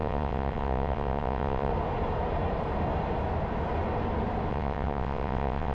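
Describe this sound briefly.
Steady running noise of a MARTA subway car heard from inside the car: a continuous low rumble with a rushing band of wheel and track noise above it, unbroken throughout.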